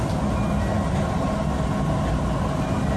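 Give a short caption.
Keihan 1000 series electric train heard from inside the driver's cab as it pulls away and runs along the line: a steady rumble of motors and wheels on rail.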